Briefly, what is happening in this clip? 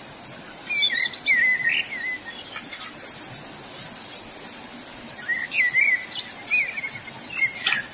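Forest insects keep up a steady, high-pitched drone. Birds chirp in short bursts several times over it. A low, even rush of the fast-flowing river sits underneath.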